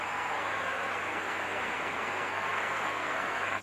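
Arena crowd applauding, a steady dense wash of clapping that cuts off abruptly near the end.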